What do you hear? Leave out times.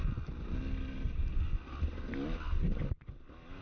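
Off-road dirt bike engine revving up and down with the throttle over a tight woods trail, with knocks and rattles from the bike over rough ground.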